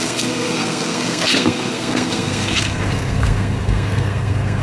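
Mustard greens and fishballs being turned over in a nonstick wok with a silicone spatula, a steady low sizzle under about four short scrapes and clatters of the spatula, the loudest about one and a half seconds in.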